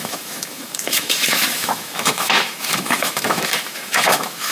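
Paper or cardboard crinkling and tearing: irregular crackles and clicks starting about a second in, the sharpest snap about halfway through.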